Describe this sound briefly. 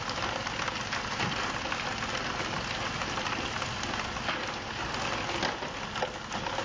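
Fishing boat's engine running steadily under a dense hiss of water spray and splashing, with scattered knocks on the deck.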